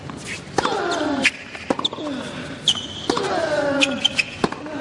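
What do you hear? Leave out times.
Tennis rallies: sharp clicks of racket strikes and ball bounces.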